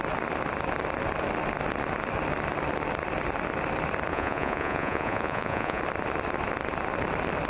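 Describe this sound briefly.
OS .40 glow engine of an RC model plane running at a steady speed, heard as a dense, rough buzz through the small microphone of a camera mounted under the plane.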